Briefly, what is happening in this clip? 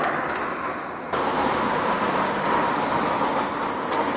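Loud, steady rumble and hiss of street traffic.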